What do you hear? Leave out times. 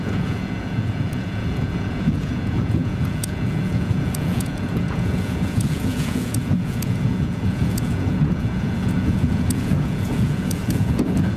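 ET2M DC electric multiple unit under way, heard from inside the carriage: a steady low rumble of wheels on track with scattered sharp clicks and knocks from rail joints.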